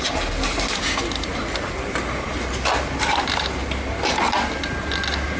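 A few faint clicks and knocks of a Keychron K4 keyboard's stripped plate and circuit board being handled and lifted out of its case.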